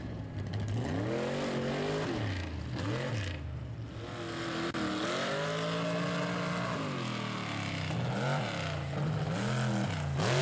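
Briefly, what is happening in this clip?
Mega mud truck's big engine revving hard as it churns through a mud pit, its pitch climbing and falling over and over as the throttle is worked.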